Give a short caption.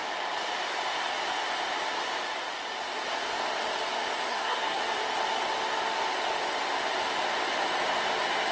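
Diesel engine of a heavily loaded Mitsubishi Canter light truck pulling up a steep incline.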